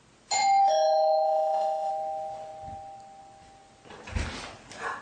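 Two-tone doorbell chime: a high note, then a lower note, both ringing on and fading slowly over about three seconds. A short soft thump follows near the end.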